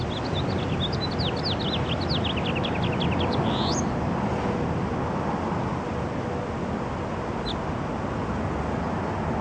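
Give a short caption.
Outdoor background of wind and traffic noise.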